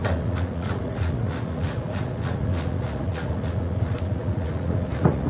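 Small metal parts being turned by hand at the top of a springer fork's steering stem: faint rubbing and light ticking, about three ticks a second, over a steady low hum. A sharper knock comes near the end.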